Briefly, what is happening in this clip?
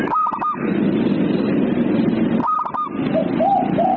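Zebra doves (perkutut) cooing repeatedly, short high notes and wavering falling phrases, over a loud steady background noise.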